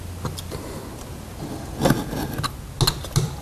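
Utility knife blade cutting through thick veg-tan leather on a cutting mat: faint scratching, a short scraping cut about two seconds in, then two sharp clicks. A steady low hum comes in near the end.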